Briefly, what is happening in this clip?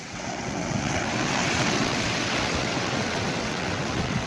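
Ocean surf.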